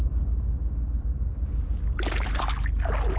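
Water sloshing and trickling beside an inflatable kayak, with a run of splashing from about two seconds in as a paddle dips into the water. A short knock at the very start.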